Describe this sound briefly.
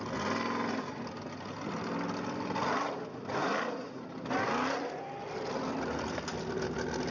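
Off-road race buggy's engine revving hard in rising and falling bursts as it claws up a steep dirt bank.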